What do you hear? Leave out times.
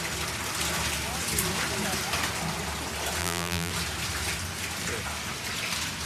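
Water splashing and draining in a hatchery truck's stainless steel fish tank as a load of rainbow trout is flushed out through the release pipe, the fish thrashing in the falling water.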